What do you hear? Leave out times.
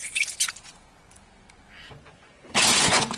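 Car tyre rolling over and crushing soft toys.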